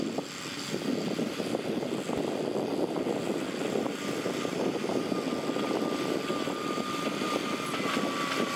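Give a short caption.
John Deere tractor's diesel engine running steadily under load while pulling a disc plough through dry soil. The sound changes abruptly several times.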